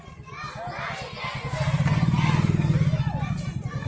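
Many children's voices chattering and calling at once as a group of schoolchildren walks in procession. A low rumble swells under the voices in the middle and fades again.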